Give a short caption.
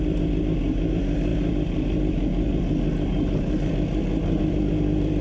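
A vehicle's engine running on the road over a steady rush of road and wind noise.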